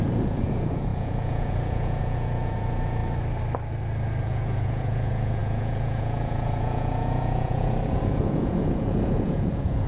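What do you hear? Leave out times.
Motorcycle engine running under way, its note rising and falling with the throttle through the bends, over a steady low rumble of wind and road noise on the microphone.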